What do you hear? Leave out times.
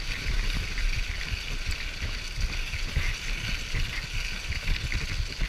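Bicycle ride noise heard through a sealed GoPro Hero2 housing: a muffled low rumble with frequent irregular knocks as the tyres run over the bumpy, leaf-covered path, under a steady hiss.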